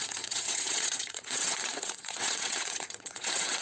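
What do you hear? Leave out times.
Plastic candy bags crinkling as they are handled and torn open, with wrapped lollipops clattering and clicking onto a hard tabletop. The crinkling comes in long stretches broken by short pauses, with a few sharp clicks.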